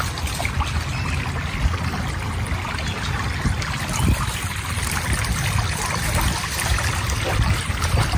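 Shallow creek running under a footbridge, with a steady low rumble and a few soft knocks, one about halfway through and more near the end.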